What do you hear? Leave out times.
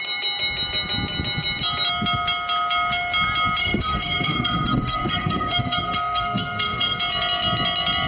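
Dutch level-crossing mechanical bells ringing with rapid, continuous strokes. A series of different crossings' bells, each ringing at its own pitch, is cut together.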